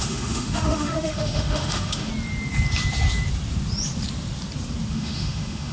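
An insect buzzing briefly, a wavering drone starting about a second in and lasting a second or so, over a steady low rumble; a thin whistle-like tone falls slightly a couple of seconds in.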